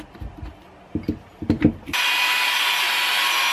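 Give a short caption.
Angle grinder with a red abrasive nylon wheel polishing an aluminium windlass cover.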